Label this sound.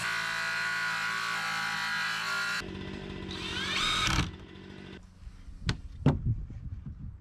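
power saw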